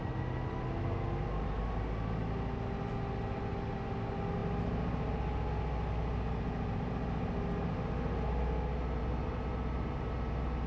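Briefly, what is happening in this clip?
City bus under way.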